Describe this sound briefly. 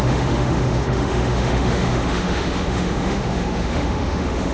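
Steady low drone with a rushing hiss, heard inside a container ship's bridge as the ship runs through heavy storm seas.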